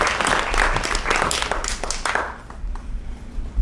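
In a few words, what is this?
audience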